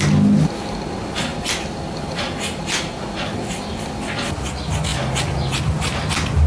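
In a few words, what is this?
clicks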